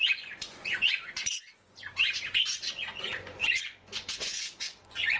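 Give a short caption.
Pet birds chattering: a green-cheeked conure and budgies chirping, warbling and squawking in a steady stream of short calls.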